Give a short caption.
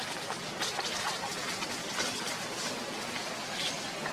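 Footsteps and movement crackling through dry leaf litter, with scattered sharp snaps like twigs breaking.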